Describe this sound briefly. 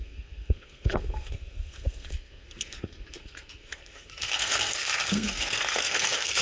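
Aluminum foil being handled.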